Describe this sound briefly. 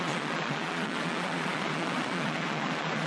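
Steady rushing of a river running over rapids, an even, unbroken noise.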